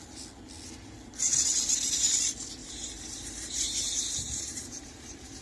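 Felt-tip marker, moved by a small servo robot arm, scratching across paper while writing letters, in two longer strokes about one and a half and four seconds in, over a low steady hum.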